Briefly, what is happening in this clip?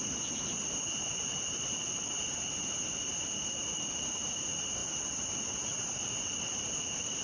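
Insect night chorus of crickets and cicadas: a steady high trilling at two pitches over a soft hiss.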